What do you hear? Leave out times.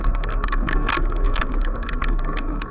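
Bicycle ridden along a bumpy forest dirt track: steady tyre and wind noise with frequent sharp rattles and knocks as the bike and camera mount jolt over the ground.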